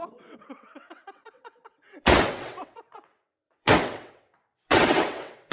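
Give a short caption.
Submachine gun fired as four single shots, the gaps between them shortening, each shot ringing briefly in an indoor shooting range.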